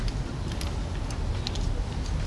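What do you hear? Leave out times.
Irregular metallic clicks and jangling from a folding multi-tool as one of its hex keys is turned to tighten a bolt in the handlebar end, its other folded keys rattling against each other. A steady low rumble runs underneath.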